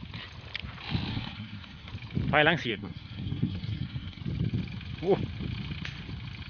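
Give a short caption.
Engine of a small homemade sugarcane-spraying tractor running as it drives across a plowed field, with a man's voice over it.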